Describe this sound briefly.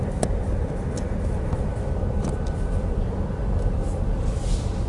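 Steady low rumble of the ship's engines and machinery, with scattered clicks from a phone being handled.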